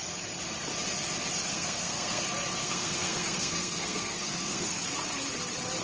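Steady machinery drone of a fishing boat's engine and deck machinery, running evenly with no change in pitch or level.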